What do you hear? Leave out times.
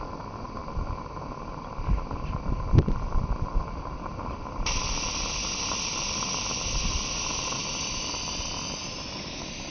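Live steam Shay model locomotive letting off steam.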